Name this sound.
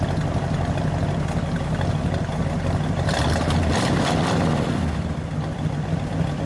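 car engine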